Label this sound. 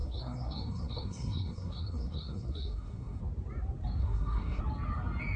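bird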